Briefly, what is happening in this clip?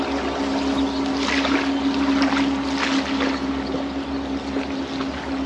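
A steady engine hum holding one constant pitch.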